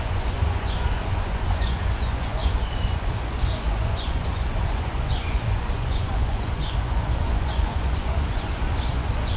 Tempelhofer Feld, Berlin, Deutschland - early evening ambience, at the poplar trees
place revisited in June
(Sony PCM D50, Primo EM172)